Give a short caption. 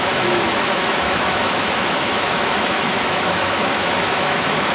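River Dee rushing over rocky rapids: a steady, even rush of water.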